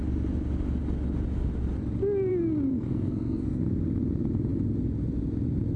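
Motorcycle engines running steadily in a group ride: the rumble of the Honda CTX700N's 670cc parallel twin mixed with Harley-Davidson V-twins following close behind. A short falling tone sounds about two seconds in.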